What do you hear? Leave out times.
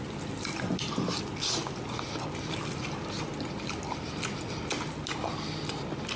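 Close, wet chewing and lip-smacking of a person biting tender braised pork rib meat off the bone.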